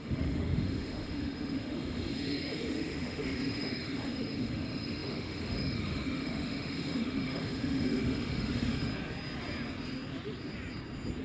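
Align T-Rex 450 small electric model helicopter lifting off and flying: a steady rotor buzz with a thin, high motor whine above it.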